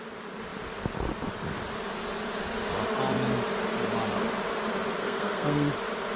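A dense mass of honey bees humming steadily over the frames of an opened hive. The buzz swells a little mid-way. The colony is stirred up because its hive has been opened.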